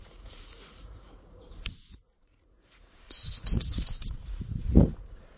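Gundog whistle blown twice: a short, high warbling blast, then a longer blast broken into quick pips, both loud and close. A low thump of brush or footsteps follows about a second later.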